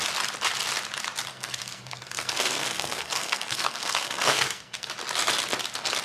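Clear plastic packaging crinkling as it is handled: a bag of small sachets of diamond-painting drills being pressed, folded and rolled between the fingers. Irregular crackling with a brief lull about four and a half seconds in.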